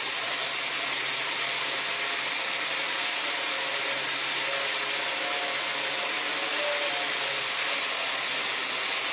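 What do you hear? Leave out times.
Handheld grinder running steadily against the rusty steel of a Ford Model A frame, stripping rust off the rail. It starts up at once and keeps an even, high-pitched grinding noise throughout.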